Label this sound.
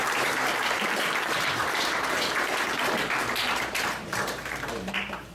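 applause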